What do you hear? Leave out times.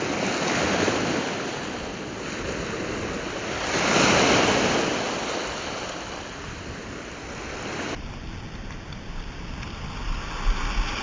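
Waves breaking and washing up a pebble beach, with wind gusting on the microphone.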